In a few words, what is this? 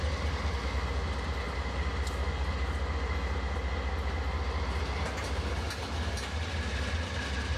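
freight train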